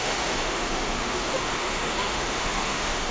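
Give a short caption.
Canister vacuum cleaner running steadily with its hose and wand drawn over the floor.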